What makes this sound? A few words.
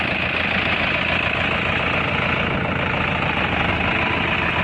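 tractor engine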